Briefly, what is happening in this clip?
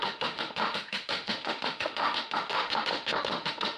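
Eggs being whisked by hand in a plastic bowl.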